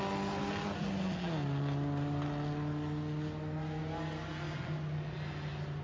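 Honda Civic EG hatchback race car's B16B four-cylinder engine running at high revs on the circuit. Its note drops in pitch about one and a half seconds in, then holds steady and slowly climbs again.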